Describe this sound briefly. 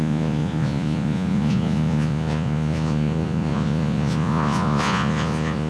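Car engine running steadily.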